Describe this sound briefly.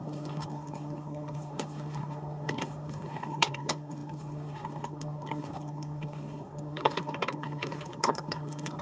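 Hand tools clinking, tapping and scraping on a steel fuel tank's sending-unit flange as the old fuel pump and sender are worked loose, with many sharp metallic clicks.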